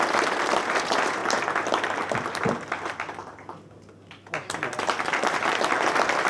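Audience applauding, a dense patter of many hands clapping. It dies down a little past halfway, then starts up again abruptly.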